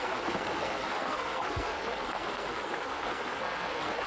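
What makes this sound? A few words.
running water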